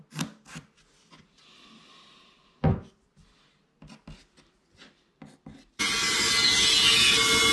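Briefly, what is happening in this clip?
Pencil scratching and boards being handled and rubbed on a wooden workbench.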